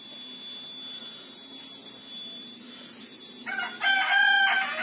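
A rooster crowing once, starting past the middle, a broken cock-a-doodle-doo that falls away at the end, over a steady high-pitched hum.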